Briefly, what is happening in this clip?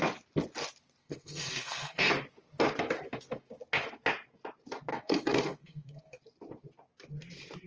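Hands handling trading card packs and a card tin: an irregular run of crinkles, taps and light knocks, some in quick clusters.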